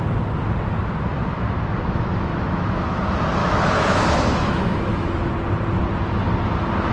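Road traffic: a steady rumble of freeway traffic, with a car passing close by about three and a half seconds in, its tyre and engine noise swelling and then fading. Another car starts to approach near the end.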